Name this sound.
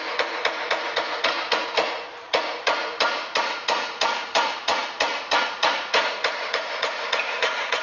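hammer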